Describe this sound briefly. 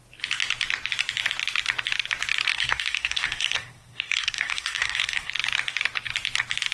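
Continuous fast typing on a 60% mechanical keyboard fitted with Gateron-made Keyfirst Cream linear switches lubed with 205g0.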